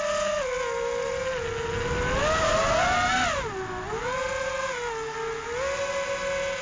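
A mini-quad racing drone's four EMAX RS2205 2600KV brushless motors, spinning 5-inch tri-blade props, whining as heard through the onboard action camera's mic. The pitch climbs to a peak about halfway through, drops sharply, then rises and falls again with the throttle.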